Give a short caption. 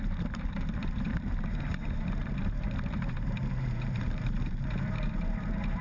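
Off-road vehicle's engine running under way on a dirt trail, its pitch rising and falling several times as it speeds up and eases off, over steady wind and tyre noise.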